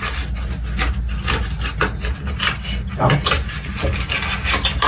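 Light handling noises, scattered small clicks and rustles, over a low steady hum.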